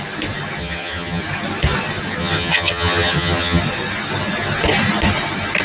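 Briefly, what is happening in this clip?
Irregular sharp clicks and taps, some single and some in quick runs of two or three, over a faint steady hum.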